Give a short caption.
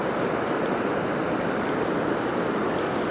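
Steady rushing of river water below a dam, an even wash of noise with no distinct events.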